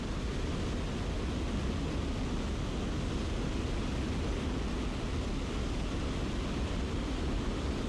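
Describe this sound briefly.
Steady, loud rushing of a spillway waterfall, with wind rumbling on the microphone.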